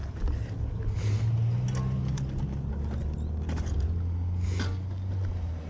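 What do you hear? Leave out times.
SSR 125cc pit bike's single-cylinder four-stroke engine running as the bike is ridden.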